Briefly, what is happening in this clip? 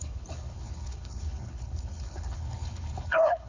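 A pack of beagles baying as they run a rabbit's scent trail.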